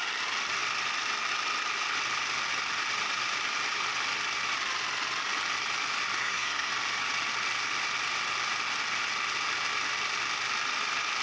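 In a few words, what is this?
reciprocating saw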